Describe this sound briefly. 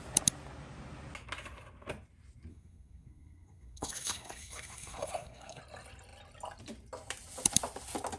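Iced coffee being mixed in a glass mason-jar mug on a stone counter: a spoon clinks and taps against the glass with many small clicks, alongside short stretches of liquid sounds.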